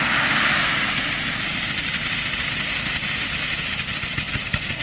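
Fireworks ground fountains hissing as they burn down, the hiss fading about a second in and leaving a low rushing, with a few sharp crackles near the end.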